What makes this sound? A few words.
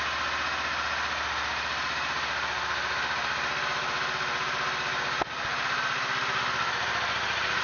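motorcycle engine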